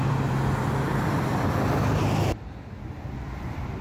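Street traffic: a vehicle's engine and tyre noise, loud for the first two and a half seconds, then cut off abruptly to quieter traffic noise.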